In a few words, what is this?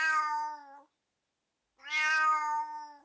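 cat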